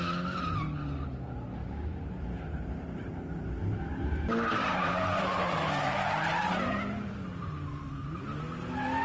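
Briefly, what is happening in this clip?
Scion FR-S drifting: its flat-four engine revs up and down while the rear tyres squeal with a steady high screech through long slides, across several separate passes.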